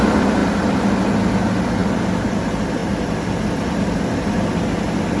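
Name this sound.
van engine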